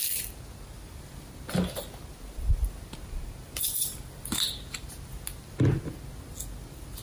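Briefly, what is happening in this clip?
Small plastic beads poured from a plastic bowl into a dish of slime.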